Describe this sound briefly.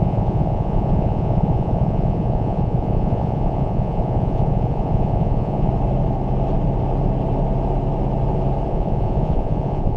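Tractor's diesel engine running steadily as it drives at road speed, heard from inside the cab.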